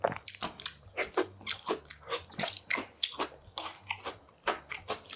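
Close-miked chewing of a mouthful of food, with many quick, irregular clicks from the mouth.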